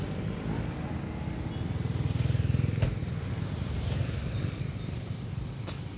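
A motor vehicle engine running close by with a steady low rumble that swells to its loudest a little before the middle, with a sharp click at about the halfway point.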